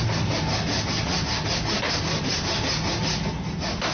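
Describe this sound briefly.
Hand saw cutting through the dead, very hard wood of a cut American hornbeam trunk in quick, even back-and-forth strokes.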